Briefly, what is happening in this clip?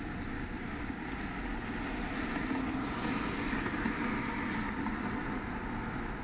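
City street traffic heard from a moving bicycle, with wind rumbling on a chest-mounted camera.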